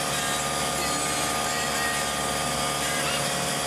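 Steady wind rush on a sailboat's deck, with a constant hum under it.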